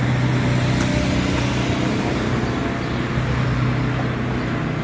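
Street traffic noise with a vehicle engine running nearby: a steady low hum.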